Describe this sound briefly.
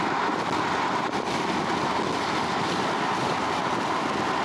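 Steady road and tyre noise with wind rush, heard inside a car's cabin travelling at freeway speed.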